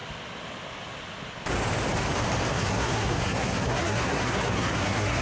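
Stream water rushing over a low stepped weir; about one and a half seconds in it jumps to much louder, close rushing white water pouring over the cascade.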